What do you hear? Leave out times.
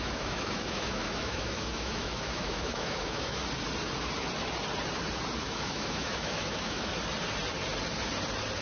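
Automatic rollover car wash at work on a car: a steady, loud rush of water spray and spinning wash brushes.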